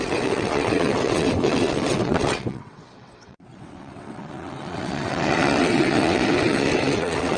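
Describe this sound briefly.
Indian Railways passenger train running past close by, its coaches' wheels running on the rails.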